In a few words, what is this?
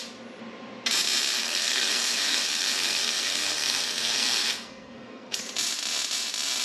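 welder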